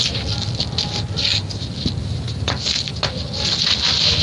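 Hands crumbling dry, gritty sand-and-cement lumps: grainy crunching and trickling in repeated swells, with three sharp cracks close together as pieces snap apart about two and a half seconds in.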